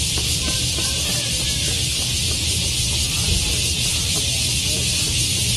榕堤, Tamsui District 新北市 - Sitting next to the riverbank
Sitting next to the riverbank, Bird calls, Cicadas cry, Traffic Sound, There are fishing boats on the river
Zoom H2n MS+XY
Tamsui District, New Taipei City, Taiwan, 18 July, 07:22